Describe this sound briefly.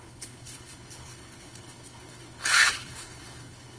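Packing tape being wrapped and pressed around a wooden stick and a cardboard rocket motor tube.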